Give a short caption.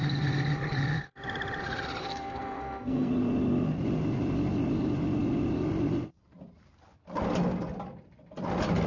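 Machine sounds cut together one after another. First a metal lathe runs with a steady hum as it turns a steel shaft.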